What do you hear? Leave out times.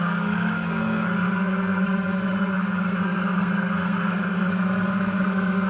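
FPV multirotor drone's electric motors and propellers buzzing steadily, picked up close by a GoPro strapped to the frame. The pitch wavers slightly a few times as the throttle changes.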